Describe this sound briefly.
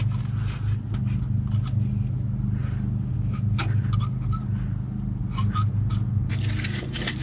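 Hand-scraping old gasket residue off the metal gasket surface of the Land Cruiser's water pump housing.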